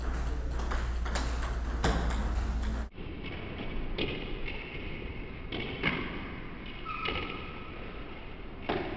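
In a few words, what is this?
table tennis ball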